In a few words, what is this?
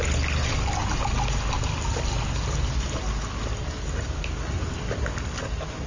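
pouring liquid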